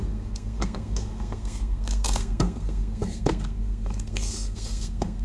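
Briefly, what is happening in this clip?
Tripod 3120 camera tripod being unfolded by hand: irregular clicks and clacks of its legs and joints spreading and snapping into place, over a steady low hum.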